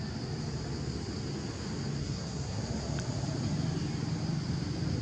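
A steady low engine rumble that grows a little louder toward the end, with a faint steady high-pitched hum above it.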